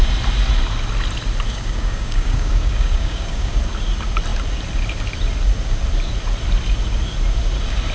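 Kayak being paddled: small splashes and drips from the paddle dipping in the water, scattered mostly through the first half, over a steady low rumble.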